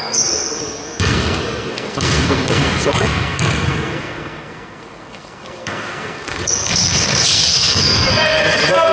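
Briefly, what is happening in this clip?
A basketball bouncing on a wooden indoor court, with voices and short high squeaks echoing around a large sports hall.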